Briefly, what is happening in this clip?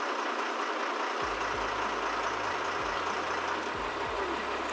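A crane's engine running steadily as a steady mechanical drone while the crane holds a motorboat in its lifting slings.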